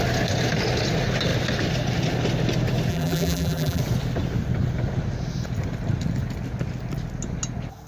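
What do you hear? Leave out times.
The 1927 M-1 gas-electric motor car runs past with a caboose in tow.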